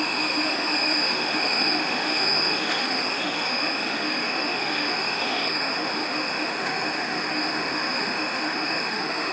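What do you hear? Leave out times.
Ten racks of HP EVA (Enterprise Virtual Array) storage-array alarm buzzers screaming together in a continuous high-pitched tone over the steady rush of equipment cooling fans. The alarms signal that one of the two redundant power feeds has been cut.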